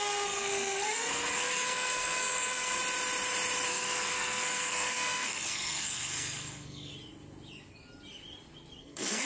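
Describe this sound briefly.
Corded electric drill boring into a hard spot in a dry wood branch.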